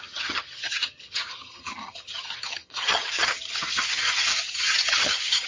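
Crinkly packaging being handled by hand: a cardboard box is opened, then a bubble-wrap bag holding the metal horse pieces is crinkled. The crinkling gets louder and denser over the second half.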